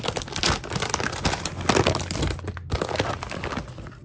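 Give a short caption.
A cardboard cookie box being handled and opened by hand. A few light clicks and taps come first.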